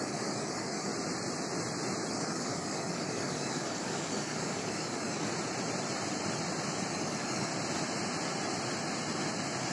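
Steady rushing of a fast-flowing, swollen river, with white water tumbling over a small cascade just upstream.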